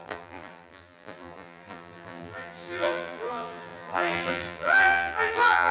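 Loud shouts during a karate kumite bout, several short yells in the second half, with a few sharp knocks before them, ringing in a large hall.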